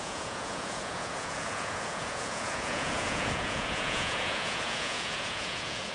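Small ocean waves breaking and washing up the beach, a steady rush of surf that swells about two to four seconds in, with wind buffeting the microphone underneath.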